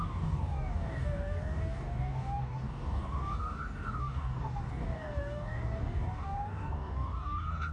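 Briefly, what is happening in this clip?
Fire-brigade vehicle sirens, heard from inside a moving vehicle's cabin.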